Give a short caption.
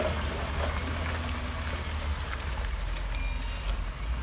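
Heavy diesel engine of earth-moving machinery running steadily with a deep rumble, with a few short knocks of work over it.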